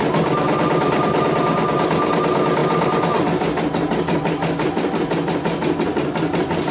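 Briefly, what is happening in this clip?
CNY E900 portable computerised embroidery machine stitching a design, its needle going in a fast, steady clatter of stitches.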